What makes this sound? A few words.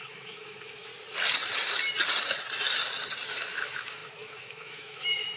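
leaf rustling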